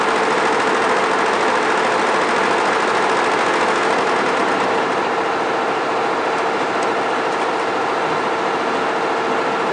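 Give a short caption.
Multi-needle embroidery machine stitching at speed: a fast, steady mechanical rattle over a hum.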